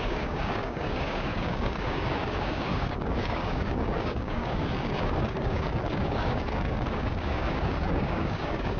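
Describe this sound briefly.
Wind blowing on the microphone of a motorboat under way, mixed with water rushing along the hull.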